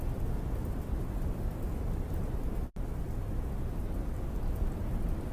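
Steady heavy-rain noise with a deep low rumble and no distinct events. It cuts out completely for an instant about two and a half seconds in.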